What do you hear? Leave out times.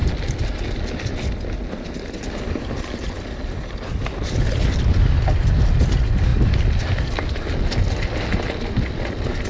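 Wind buffeting an action camera's microphone on a mountain bike riding a dirt singletrack, along with tyre noise and the rattle and clicks of the bike over the ground. The low wind rumble swells and drops back in several stretches.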